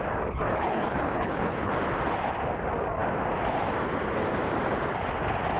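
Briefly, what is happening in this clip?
Steady rush of wind buffeting the camera microphone while an electric unicycle is ridden at speed.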